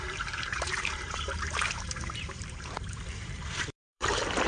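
Water trickling and splashing as it is poured by hand into a diesel irrigation pump's pipe to prime it, with a low steady hum underneath. The sound cuts out briefly near the end, then water gushes and splashes from a lay-flat hose into standing water.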